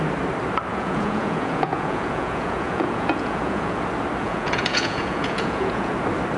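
Fish-bone stock simmering and bubbling in a frying pan on an induction hob, a steady hiss, while stuffed tofu and bitter gourd pieces are slid into it from a plate with a wooden spatula. A few light clicks from the spatula and plate against the pan, with a quick cluster about four and a half seconds in.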